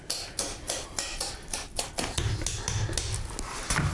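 Quick sharp clicks, about four a second, of a knife cutting through and snapping the rib bones of a large grass carp as the loin is freed from the ribcage.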